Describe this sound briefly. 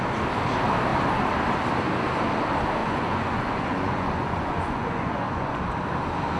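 City street traffic.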